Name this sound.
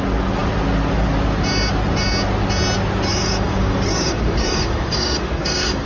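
ticket machine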